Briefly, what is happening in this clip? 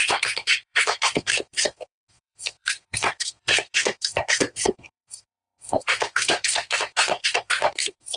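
Tarot deck being shuffled by hand.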